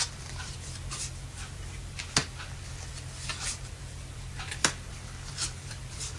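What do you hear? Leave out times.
Glossy, thin playing cards being slid off a stack and laid down one at a time on a wooden tabletop. The result is quiet, irregular taps and short slides, with a few sharper clicks.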